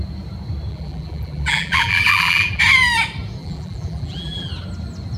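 Rooster crowing once, about one and a half seconds in, a call of about a second and a half that ends on a falling note. Faint bird calls follow near the end, over a steady low rumble.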